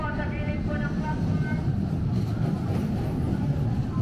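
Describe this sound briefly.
An LRT-1 light rail train pulls into an elevated station with a steady heavy rumble of wheels on rail.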